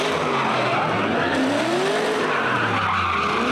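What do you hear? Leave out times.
A car engine revving hard over and over.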